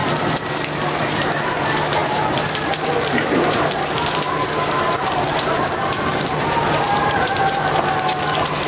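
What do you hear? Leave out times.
Steady rain hissing and pattering on an open ship's deck, with a steady low hum underneath and faint distant voices.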